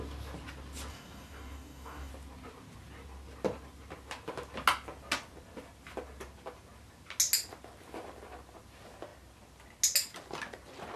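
A dog moving about in a plastic laundry basket: scattered knocks, scrapes and clatters of its paws and claws against the plastic, with several sharp clicks among them.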